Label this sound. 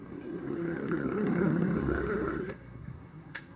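engine, tools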